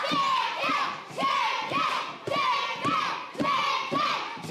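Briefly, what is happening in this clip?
Live wrestling crowd shouting and chanting in a steady rhythm.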